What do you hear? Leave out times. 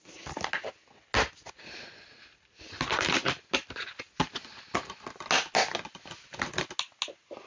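Handling noise: irregular rustling and crinkling with sharp clicks and knocks.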